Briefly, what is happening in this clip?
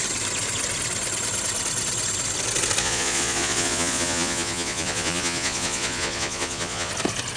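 Small electric radio-controlled ornithopter flying overhead: its motor and flapping gear drive give a rapid, fast ticking buzz.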